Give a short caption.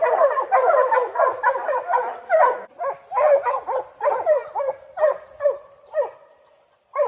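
A pack of bear hounds barking fast and without let-up at a bear they have treed, several dogs overlapping.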